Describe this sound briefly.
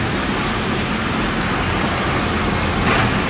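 Steady outdoor noise of motor vehicles running.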